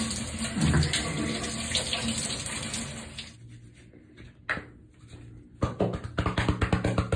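Shower water spraying steadily, stopping a little under three and a half seconds in. After a quiet stretch with one sharp click, a fast series of short strokes begins near the end.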